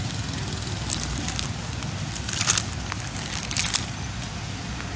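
Low, uneven wind rumble on the microphone, with a few short crackling rustles at about one second, near the middle and again shortly after.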